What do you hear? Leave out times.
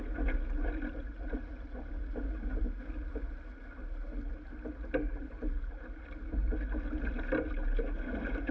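Sailboat under way: water rushing along the hull with wind on the microphone, and a few sharp knocks of gear on deck.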